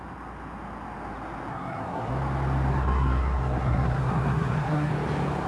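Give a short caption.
Highway traffic passing close by.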